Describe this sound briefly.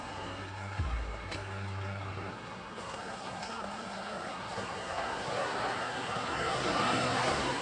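Mercedes-Benz Unimog off-road truck driving.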